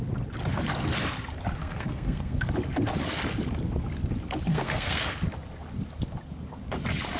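Wind buffeting the microphone over open sea, with waves splashing against the side of a small fishing boat, the splashes swelling about every two seconds.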